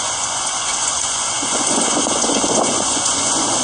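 Hail and rain falling steadily on wet paving: a constant hiss with scattered sharp ticks of hailstones striking.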